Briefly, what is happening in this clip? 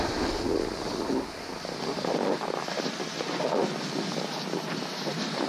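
Wind buffeting the action camera's microphone over the hiss and chatter of a ski or snowboard running on groomed snow at speed.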